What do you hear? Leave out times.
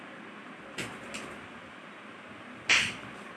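Four short, sharp impacts from children practising karate moves on a tiled floor.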